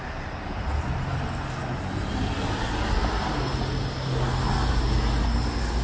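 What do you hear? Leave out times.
Downtown street traffic.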